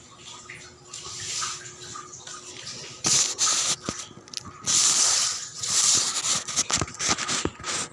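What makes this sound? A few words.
brush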